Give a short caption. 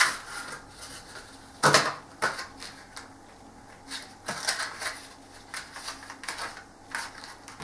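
Computer parts and packaging being handled during a PC build: irregular clicks, taps and knocks, some in quick clusters.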